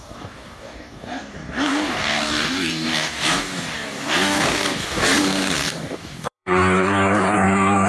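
Dirt bike engines revving, pitch rising and falling repeatedly with the throttle. After a brief gap, another dirt bike runs loud at steady high revs.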